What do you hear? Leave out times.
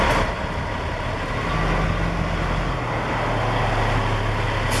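Fire engine's diesel engine running as the rig pulls out of the station.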